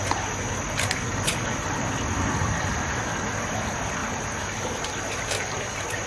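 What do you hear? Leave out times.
Insects droning in one steady high tone, with a few sharp clicks of a knife blade against a freshwater mussel's shell.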